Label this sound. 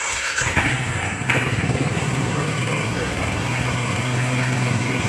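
motorcycle engine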